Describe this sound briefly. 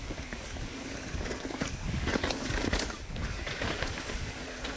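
Wind buffeting the microphone over a mountain bike running fast down a dirt trail, with tyres rolling over dirt and many quick knocks and rattles from the bike over roots and bumps.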